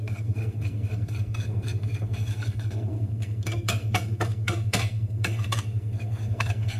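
Wire balloon whisk beating a raw egg mixture in a ceramic bowl, its wires clicking rapidly against the bowl, with a few louder strokes around the middle. A steady low hum runs underneath.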